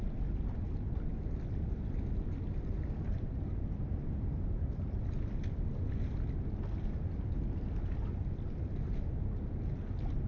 Kupiskis, Lithuania, at the dam